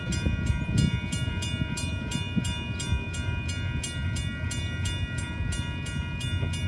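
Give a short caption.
Railroad grade crossing bells ringing steadily, the struck WC Hayes mechanical bell of the near signal among them, with even, rapid strikes and several ringing tones layered together.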